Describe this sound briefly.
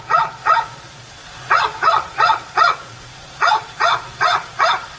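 Dog barking over and over in quick runs of several barks, with short pauses between the runs.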